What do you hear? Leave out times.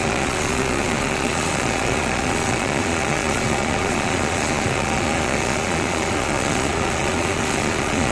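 Industrial bin-washing machine running: a steady mechanical hum with a few held tones over a constant hiss from its pumps, spray and conveyor, unchanging throughout.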